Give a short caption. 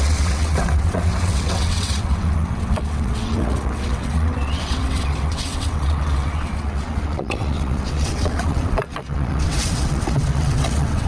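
Aluminium foil crinkling and rustling as it is lifted and folded by hand, with sharp crackles over a steady low rumble.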